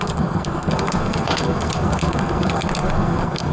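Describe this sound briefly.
Wood campfire crackling, with irregular sharp pops over a faint steady hiss.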